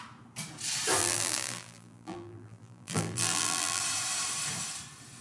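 Coffee weigh-and-fill machine running a fill cycle: a knock, then two stretches of rushing hiss as coffee is fed into the bag, the second lasting about two seconds.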